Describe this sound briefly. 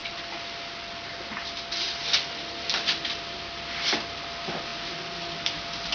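Light, scattered clicks and taps from a microscope being handled, about a dozen, irregularly spaced. Under them runs a steady faint hum with a thin constant tone.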